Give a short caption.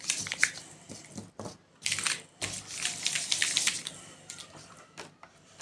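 Plastic highlighter pens clicking and clattering against each other and their plastic box as they are handled and packed away. The clicks are irregular.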